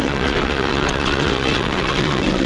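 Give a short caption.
Dirt bike engine in an off-road race, revving up and down as the rider works the throttle, with its pitch rising and falling in surges.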